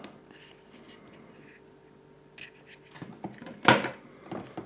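Hands pulling apart a Kinder Surprise chocolate shell and handling the yellow plastic toy capsule inside: soft cracks and rubbing, then a sharp click about three and a half seconds in, the loudest sound. The capsule is shaken with no rattle from the toy inside.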